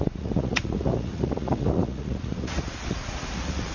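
A golf iron strikes the ball once, a sharp click just under a second in, as a pitch shot is played. Wind rumbles on the microphone.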